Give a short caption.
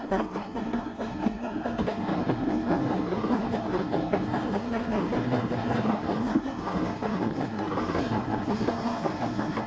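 Passenger coaches of a steam-hauled train rolling past close by, their wheels clicking and knocking rapidly and steadily over the rail joints.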